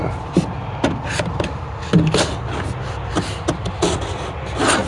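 A folding pocketknife cutting open a knife's packaging: scattered clicks and scrapes, with one sharper click about two seconds in and a scraping stretch near the end.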